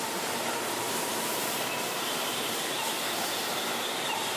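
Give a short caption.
Keihan Electric Railway train passing close along a station platform: loud, steady running and wheel noise on the rails.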